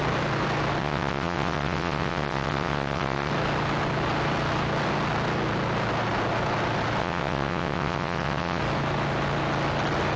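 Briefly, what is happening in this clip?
Vehicle engine droning at a steady pitch while cruising at highway speed, under loud, even road and wind noise.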